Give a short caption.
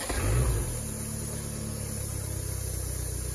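Johnson 70 hp four-stroke outboard engine running.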